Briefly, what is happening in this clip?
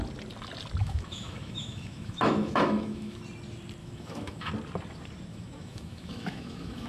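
Water pouring and trickling off parboiled rice as it is scooped out of a large aluminium pot with a perforated ladle and drained.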